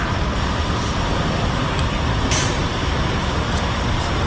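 Steady rumble of a heavy engine, with a sharp knock near the start and another about two and a half seconds in.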